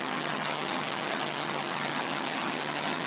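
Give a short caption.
Fast mountain stream rushing over boulders.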